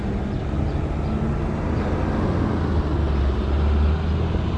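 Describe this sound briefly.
Motor vehicle engine and road noise.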